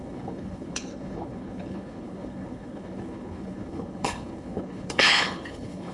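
A person drinking from a glass: quiet sips, two sharp clicks about four and four and a half seconds in, then a short, loud breathy burst.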